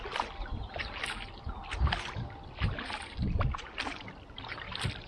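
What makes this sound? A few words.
kayak paddle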